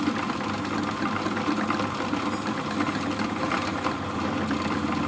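Pillar drill press running steadily as its bit bores into a wooden handle held in a metal sleeve.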